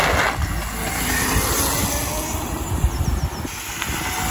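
A 2000 W 48 V electric pocket bike riding by on a paved path: a light whir of motor, chain drive and small tyres, with wind rumbling on the microphone.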